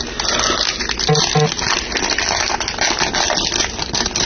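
Foil wrapper of a Bowman baseball card pack crinkling and rustling as it is handled and opened, in a dense run of irregular crackles, with two short pitched blips about one and a half seconds in.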